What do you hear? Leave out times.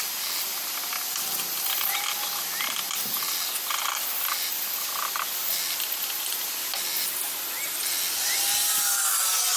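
Scattered small clicks and taps from handling the wooden pieces of a band saw box and a bottle of wood glue, over a steady high-pitched insect chorus.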